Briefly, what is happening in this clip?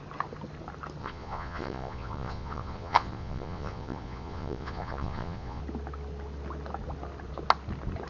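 Small lake waves lapping against a rocky shore.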